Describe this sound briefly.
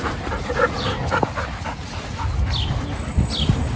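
A dog panting in quick, even breaths.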